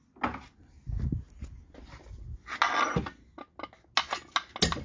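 Handling noise of a removed car water pump being turned over and moved: scattered knocks and clicks, a brief scrape about three seconds in, and a quick run of sharp clicks near the end.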